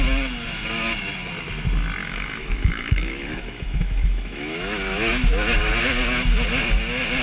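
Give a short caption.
2017 KTM 250 SX two-stroke single-cylinder engine revving up and down repeatedly as the dirt bike is ridden hard around a motocross track, with low buffeting and thumps on the onboard camera microphone.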